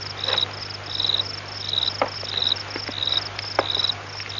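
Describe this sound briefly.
Crickets chirping in a steady, even rhythm of short high chirps, with a few faint taps scattered through.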